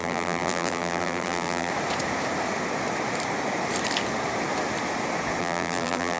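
Muddy floodwater rushing past in a steady noise of moving water.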